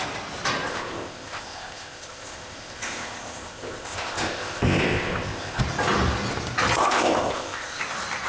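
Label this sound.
bowling ball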